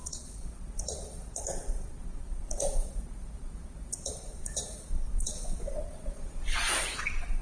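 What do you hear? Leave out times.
Computer mouse buttons clicking, about eight separate clicks, some in quick pairs.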